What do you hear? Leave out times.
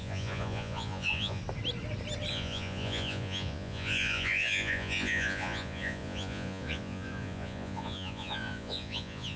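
A group of ducklings peeping.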